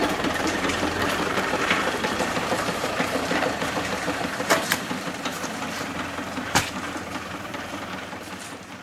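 Steyr 50 diesel tractor engine running steadily, with its tractor-mounted cement mixer, and a few sharp knocks about four and a half and six and a half seconds in. The sound fades out at the end.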